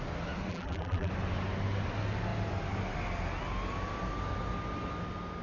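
City street traffic ambience: a steady rumble of passing cars, with a faint wailing tone that slides down and then rises and holds through the second half.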